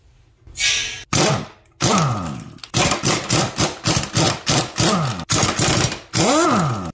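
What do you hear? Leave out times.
Air impact wrench hammering in about a dozen short bursts, its motor pitch swooping up and down with each trigger pull, as it works stubborn bolts loose on a transfer-case drive shaft.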